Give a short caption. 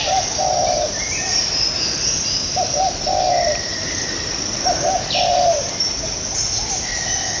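Birds and insects calling outdoors.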